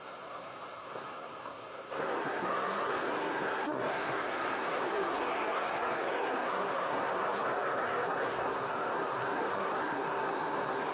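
A steady rushing, machine-like noise that starts abruptly about two seconds in and runs on evenly, with a brief falling tone about four seconds in.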